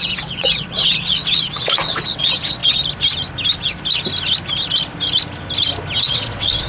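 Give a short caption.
A brood of ducklings peeping non-stop, a dense chorus of short, high, downward-sliding peeps, as they paddle about in a tub of water. A few sharp clicks stand out now and then.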